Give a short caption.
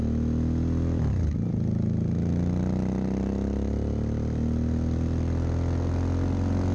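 2006 Kawasaki KLV1000's V-twin engine through a Scorpion exhaust with the baffles in, heard right at the silencer while riding. The engine note climbs in several pulls as the bike accelerates, dropping back briefly between them.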